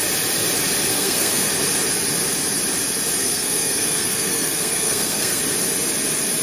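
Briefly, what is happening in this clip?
Bell 222B's Lycoming LTS101-750 turboshaft engine spooling up during a slow start.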